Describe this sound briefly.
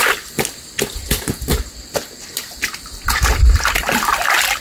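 Water splashing and sloshing as it is scooped and poured from plastic basins into a shallow pool, with water trickling off a concrete slab. The splashes come irregularly.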